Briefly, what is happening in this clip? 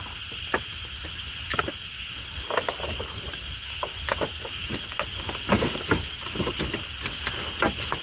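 Steady night chorus of insects and frogs in a forest, in high-pitched layered trilling.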